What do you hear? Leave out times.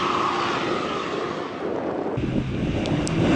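Can-Am Maverick X3 side-by-side's turbocharged three-cylinder engine under hard acceleration.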